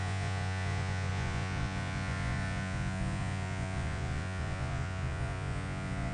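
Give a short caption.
2009 Suzuki GSX-R600's inline four-cylinder engine, fitted with a Two Brothers Black Series exhaust, idling steadily.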